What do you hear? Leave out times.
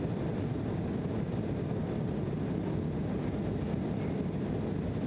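Steady cabin roar of an Embraer 190 airliner in flight, its turbofan engines and the rushing airflow heard from inside the passenger cabin, low and even throughout.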